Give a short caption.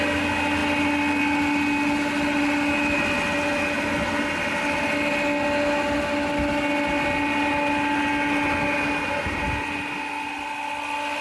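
Old engine-driven farm blower running steadily.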